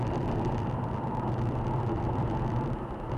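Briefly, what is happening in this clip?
Car cruising at about 110 km/h on a highway, heard from inside the cabin: a steady drone of tyre and road noise mixed with engine and wind.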